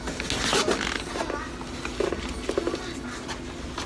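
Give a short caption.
Handling noise from a tweed-covered case and its fabric strap: several sharp knocks and clicks.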